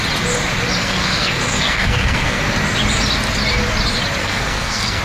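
Small birds chirping: short, high calls repeating every second or so over a steady outdoor hiss.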